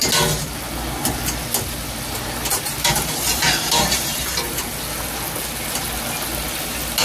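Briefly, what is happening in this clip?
Wet broccoli florets sizzling in hot olive oil and garlic in a frying pan.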